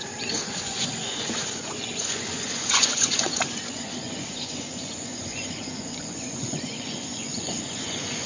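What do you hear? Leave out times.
Hands working in shallow muddy water.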